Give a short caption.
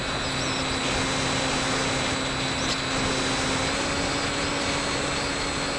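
Electric motor and propeller of a Skywalker X5 RC flying wing heard through its onboard camera: a steady whine over rushing wind noise.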